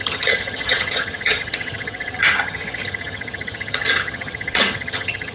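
Small plastic stacking cups being handled and knocked against each other and the tabletop: scattered light clicks, with two sharper knocks near the end.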